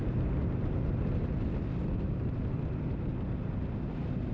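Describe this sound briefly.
Harley-Davidson Iron 883's air-cooled V-twin engine running steadily under way, with wind noise on the microphone.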